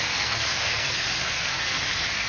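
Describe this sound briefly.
HO-scale model train running on the layout's track.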